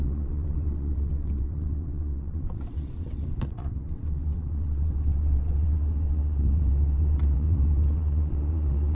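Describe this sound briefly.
Road noise of a car driving, heard from inside the cabin: a steady low rumble of tyres and engine that swells and eases a little with speed.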